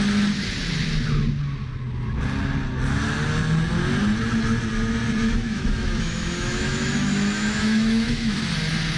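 An Opel Corsa B's 1.4-litre 16-valve four-cylinder engine driven hard under racing load, its note rising and falling with the throttle. It lifts about a second in, then climbs through the revs again until it drops near the end, over heavy wind and road noise.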